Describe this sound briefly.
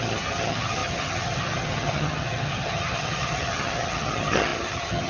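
A floor-cleaning machine's vacuum motor running loud and steady.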